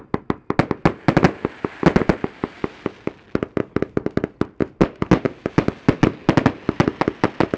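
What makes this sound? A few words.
firework cake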